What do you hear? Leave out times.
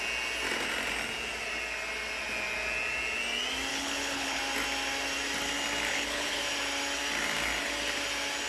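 Electric hand mixer running with its beaters in thick brownie batter.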